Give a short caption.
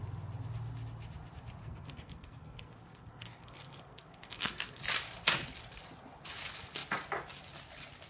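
Plastic packaging wrap being pulled off and crinkled around a lever espresso machine's group head.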